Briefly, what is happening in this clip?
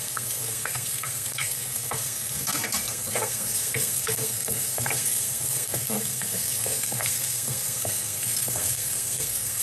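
Minced garlic and ginger frying in oil in a nonstick pan, stirred with a wooden spatula.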